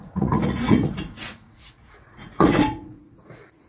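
Metal clatter and scraping as an aluminium alloy car wheel is hung on the hub studs and its lug nuts are started by hand, with one loud ringing metal clank about two and a half seconds in.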